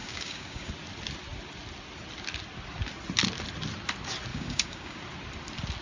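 Kong Wobbler, a weighted hard-plastic treat dispenser, being nosed and tipped about on wooden deck boards by a dog, with dry kibble rattling inside it. Irregular clatters and knocks as it rocks back upright, the loudest about three seconds in.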